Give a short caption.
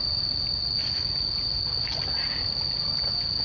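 Insects droning in one steady, unbroken high-pitched tone, with scattered light clicks and knocks over it.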